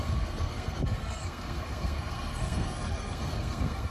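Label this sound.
fire truck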